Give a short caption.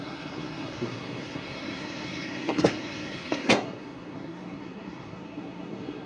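Steady hum of a fuel station forecourt while a diesel pump fills a car, broken by sharp clicks.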